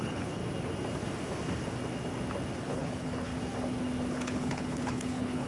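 Steady background rumble of a large airport terminal hall, with a constant low hum joining about one and a half seconds in and a few faint clicks near the end.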